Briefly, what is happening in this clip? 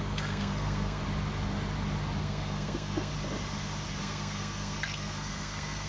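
Steady low mechanical hum with a noisy hiss from machinery running, such as a pump or fan.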